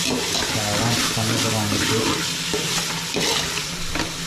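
Sliced onions sizzling as they are sautéed in oil in a large metal pot, with a ladle stirring them and scraping the pot in several separate strokes.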